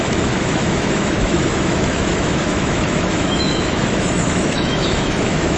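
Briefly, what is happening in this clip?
Steady rushing of a waterfall and river, an even roar of falling water with no change in level. A few faint, short high chirps sound over it now and then.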